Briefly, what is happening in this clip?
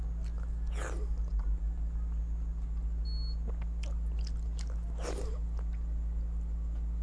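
Close-miked eating of crispy fried crab: bites and chewing.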